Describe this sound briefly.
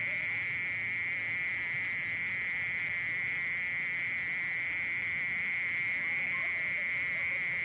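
Oriental mole cricket singing at 27 °C: a continuous, steady, high-pitched buzzing trill.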